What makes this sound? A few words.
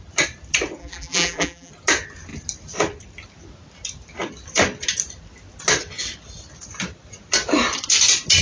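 workbench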